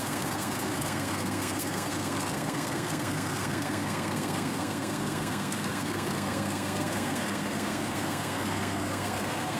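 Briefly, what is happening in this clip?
Kubota combine harvester's diesel engine and machinery running steadily under load as it harvests rice in soft mud: a loud, even hum with a slight pulsing throb.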